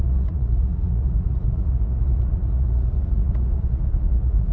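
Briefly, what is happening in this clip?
Steady engine hum and road noise from inside the cab of a 2023 Toyota Tacoma SR with the 2.7-litre four-cylinder engine, cruising at a steady speed.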